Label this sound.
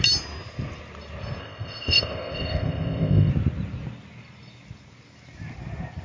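bottle opener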